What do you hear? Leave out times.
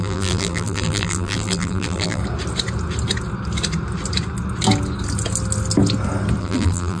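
Plastic coupling nut of a toilet's water supply line being unscrewed by hand from the fill-valve shank under the tank: a long run of small clicks and creaks.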